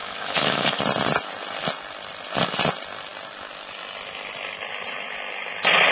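Grundig Yacht Boy 1100 portable radio being tuned between stations: short bursts of station audio and crackle give way to steady hiss. A strong station comes in loudly near the end.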